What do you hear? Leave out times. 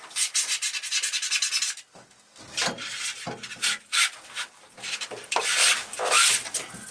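A hand tool rasping at cured spray foam insulation in runs of rough, quick scraping strokes.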